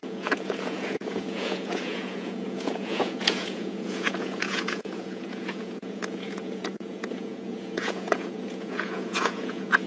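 Scattered short crackles and snaps over a steady low hum.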